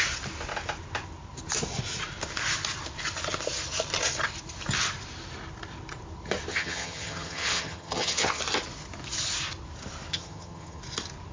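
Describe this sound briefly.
Paper sticker sheets being handled and stickers peeled from their backing: irregular crinkling and tearing rustles of paper.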